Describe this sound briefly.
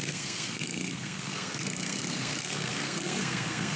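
Mini motocross dirt bike engines running around the track, the engine note rising and falling as the riders throttle on and off.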